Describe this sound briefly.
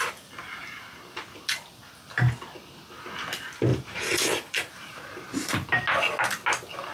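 Eating sounds: chewing.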